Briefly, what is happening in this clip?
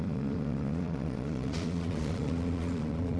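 Alexander Dennis Enviro300 single-deck bus running at road speed, heard from a passenger seat inside the saloon: the diesel engine's steady note over tyre and road noise, with occasional small knocks and rattles.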